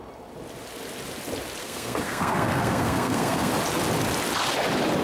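Heavy rain falling in a thunderstorm, swelling louder about two seconds in, with a sharper crash of thunder near the end.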